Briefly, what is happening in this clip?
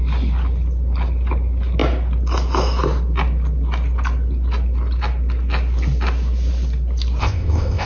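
A person eating instant ramen noodles close to the microphone, over a steady low hum.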